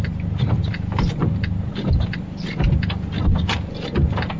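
Inside a moving car's cabin: a steady low rumble of road and engine noise, with irregular light ticks and knocks scattered through it.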